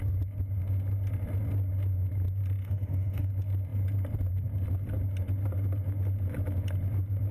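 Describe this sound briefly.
Steady, loud low rumble of wind and road vibration picked up by a seat-post-mounted GoPro Hero 2 in its housing as the bicycle rolls along a paved path.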